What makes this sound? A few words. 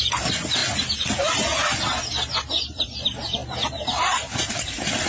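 chicken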